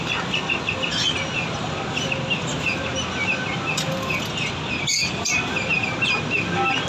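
Many birds chirping in short, quickly repeated notes, with a brief louder rustle about five seconds in.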